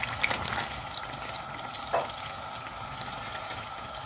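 Hot oil sizzling and bubbling steadily around sfenj doughnuts frying in a pan, with small scattered crackles and a short knock about two seconds in.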